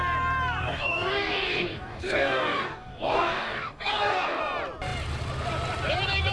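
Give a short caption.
Crowd of spectators shouting and cheering over an off-road rig's engine running.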